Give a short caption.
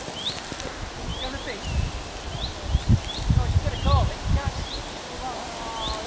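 Outdoor lakeside ambience: a small bird gives short rising chirps over and over.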